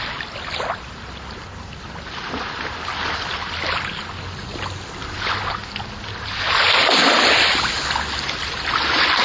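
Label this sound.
sea waves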